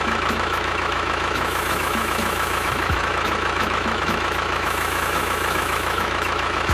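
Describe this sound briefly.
A small motor running steadily with a constant whine and a low hum, with no change in speed.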